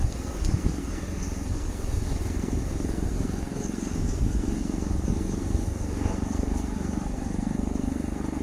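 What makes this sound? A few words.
train horn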